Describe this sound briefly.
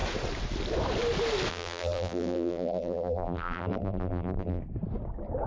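A snorkeler splashing into the sea.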